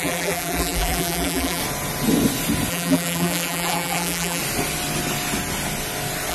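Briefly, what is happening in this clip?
High-pressure washer jet spraying against a vehicle's tyre, wheel arch and underbody.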